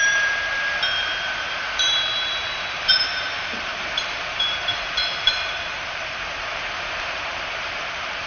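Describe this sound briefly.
A row of small hanging bells rung one after another, each giving a clear tone that rings on and fades.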